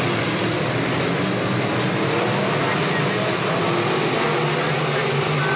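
A field of southern sport mod dirt-track race cars running around the oval: a loud, steady blend of many engines at once.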